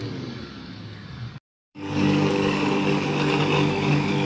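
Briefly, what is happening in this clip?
Max Green corded electric lawn mower's motor running with a steady hum while it is pushed over grass. Early on the hum falls slightly in pitch.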